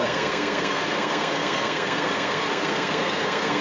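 2007 Hyundai Sonata's 3.3-litre V6 idling steadily under the open hood with the A/C compressor engaged.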